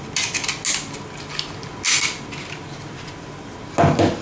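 Handling noise of a Braun Series 5 shaver and its small plastic parts: a few short bursts of clicks and rattles, then a knock about four seconds in as the shaver is set down on the wooden tabletop.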